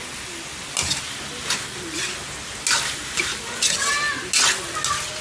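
A metal ladle scrapes and clanks against a steel wok as chicken pieces are stirred in hot oil, with a steady sizzle of the frying underneath. The clanks come at irregular intervals, about eight of them.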